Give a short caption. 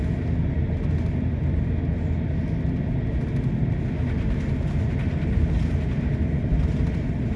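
Steady low rumble inside an airliner cabin as the aircraft taxis after landing.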